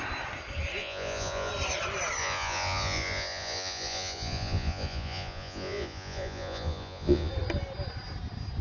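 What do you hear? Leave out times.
Electric ducted-fan whine from several Freewing F-22 RC jets flying in formation.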